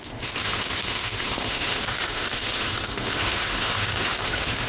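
Plastic packaging bag crinkling and rustling as it is handled to unwrap a new computer cooling fan, with many small irregular crackles.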